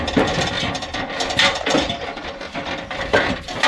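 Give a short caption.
A rickety ladder rattling and clanking irregularly as someone climbs down it off a roof.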